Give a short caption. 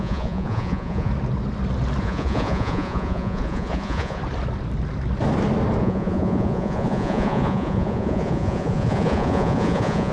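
A vessel's diesel engine hums steadily and low, mixed with rushing water and wind buffeting the microphone in gusts.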